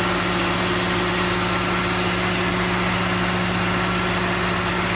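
Steady, unchanging machine hum with several constant low tones and a faint higher whine, like an engine idling in a truck repair shop.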